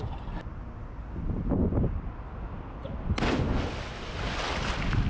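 Pool water sloshing and splashing around a camera at the water surface, with a heavy low rumble. A louder rush of splashing begins about three seconds in and cuts off suddenly near the end.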